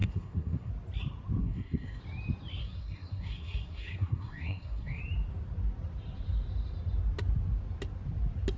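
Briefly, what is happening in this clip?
Small birds chirping: short rising notes repeated in quick runs, over a steady low rumble.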